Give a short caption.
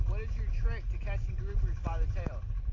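Men's voices talking over a steady low rumble on a fishing boat's deck.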